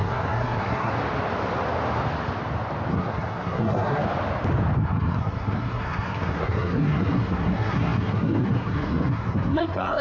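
Steady highway traffic noise from cars passing close by, with wind buffeting the microphone. A sharp click stands out about three and a half seconds in.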